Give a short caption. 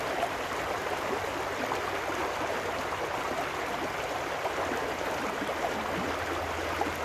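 Small trout stream rushing and splashing over rocks in a riffle, a steady, unbroken water sound.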